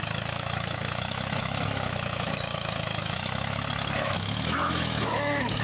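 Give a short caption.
Tractor engine running steadily at an even pace.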